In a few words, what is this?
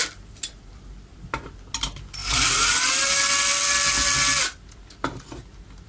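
cordless drill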